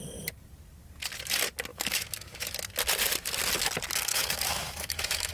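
Food wrappers crinkling and rustling in quick, irregular crackles as snack packs are handled and opened.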